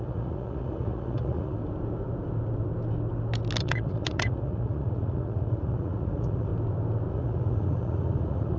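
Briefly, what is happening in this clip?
Car cruising at highway speed, heard from inside the cabin: a steady rush of tyre and road noise over a low engine hum.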